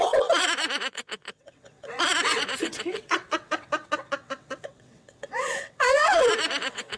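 Two women laughing hard in rapid, repeated bursts, with a brief shouted word about six seconds in.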